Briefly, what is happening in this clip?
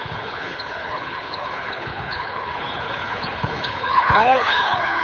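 Indoor volleyball play in a large sports hall: a steady din of overlapping players' and spectators' voices, with shoes squeaking on the court and scattered thumps of balls being hit and bounced.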